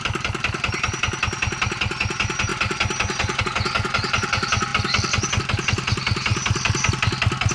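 Yanmar S65 single-cylinder diesel engine running steadily, its firing beats even and regular: the engine runs smooth and solid.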